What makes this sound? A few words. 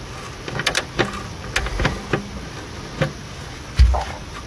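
handling noise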